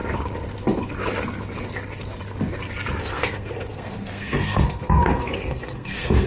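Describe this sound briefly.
Wooden spoon stirring a thick, simmering chicken curry in a stainless steel pot: wet squelching and bubbling with scattered knocks of the spoon against the pot.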